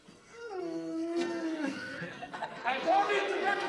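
A voice holding one long drawn-out note that slides down as it begins and drops away about two seconds in, followed by lively vocal sounds without clear words.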